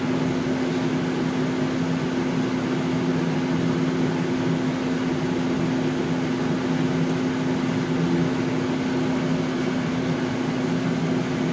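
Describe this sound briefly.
Steady electric machine hum with a low drone that holds one pitch, from the CNC plasma table's equipment running at standby before the cut begins.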